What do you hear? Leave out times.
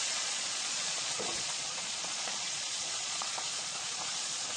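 Tengra catfish frying in hot oil in a karahi: a loud, steady sizzle with scattered pops.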